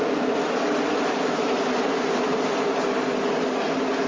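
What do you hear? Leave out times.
A full field of NASCAR stock cars' V8 engines running together around the track: a constant loud roar with several engine notes rising and falling over one another as cars pass.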